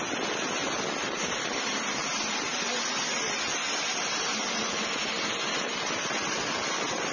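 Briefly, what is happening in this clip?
Vertical band saw ripping lengthwise through an old, weathered wooden beam: a steady, unbroken cutting noise of the blade in the wood, with a crackle from the teeth.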